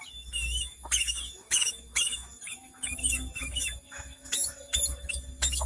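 Sooty-headed bulbul (kutilang) singing: a busy run of short chirping and warbling notes in quick clusters, several a second.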